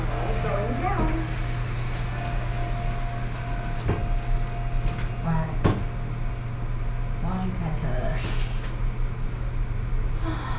Living Mall京華城, Taipei City - Elevator
In the Elevator, Sony PCM D50 + Soundman OKM II